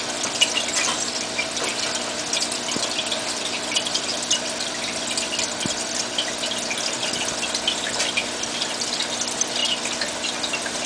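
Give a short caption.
Aquarium water trickling and bubbling from a Whisper filter, with scattered small drips and pops over a steady low hum.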